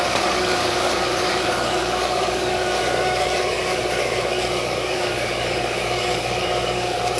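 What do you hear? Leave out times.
Belarus 511.1 tractor's diesel engine running steadily under load as it pulls a disc harrow, fading slowly as the tractor moves away.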